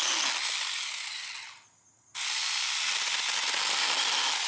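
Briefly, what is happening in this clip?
Two cordless mini chainsaws cutting 1-inch honeysuckle branches in short runs.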